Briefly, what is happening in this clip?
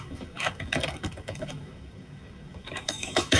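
Typing on a computer keyboard: irregular keystrokes in quick runs with short pauses between words.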